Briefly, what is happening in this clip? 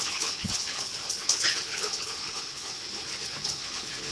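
Dog panting, with scattered sharp clicks and taps over a steady high hiss.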